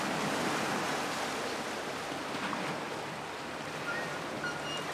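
Steady wash of small waves on a rocky shore, with a few brief high tones about four seconds in.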